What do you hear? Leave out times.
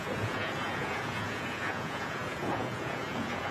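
Steady hiss of rain falling on a wet steel barge deck, with a few faint knocks of cobblestones shifting on the pile.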